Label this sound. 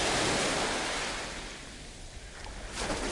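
ocean waves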